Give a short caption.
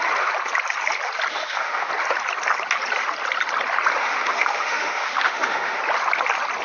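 Water splashing and gurgling around a kayak, with many small sharp splashes scattered throughout.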